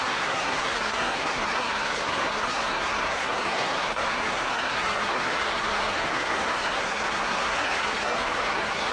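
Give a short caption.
Steady hiss of heavy rain falling, recorded on an old camcorder.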